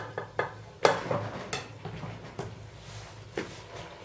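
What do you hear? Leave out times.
Wooden spoon and plate knocking and scraping against a metal cooking pot as greens are pushed in and stirred.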